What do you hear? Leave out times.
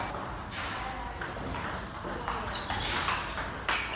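Table tennis rallies: the ball clicking back and forth off the paddles and the table in quick, repeated sharp ticks.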